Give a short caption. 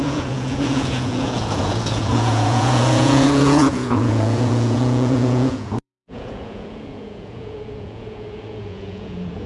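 Rally car engines revving hard and shifting through the gears as they approach on a dirt forest stage, the engine pitch rising and falling and getting louder.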